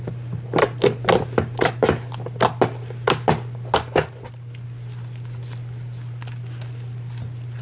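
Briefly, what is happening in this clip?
Thick, glossy white slime squeezed and pinched between fingers, giving rapid runs of sharp crackling pops and clicks.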